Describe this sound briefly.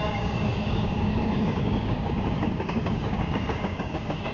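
Empty intermodal well cars of a freight train rolling past close by: a steady loud rumble and rattle of wheels on rail, with high wheel squeal coming and going above it.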